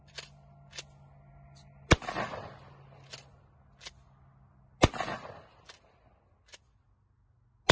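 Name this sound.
shotgun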